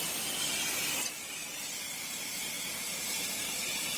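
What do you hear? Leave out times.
Rotary water-bottling filler and capper machine running: a steady hiss with a few faint clicks.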